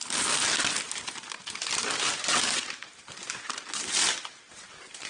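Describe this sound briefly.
Gift paper being crumpled and torn open as a present is unwrapped, in several rustling bursts.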